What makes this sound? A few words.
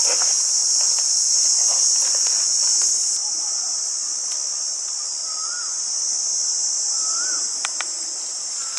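insects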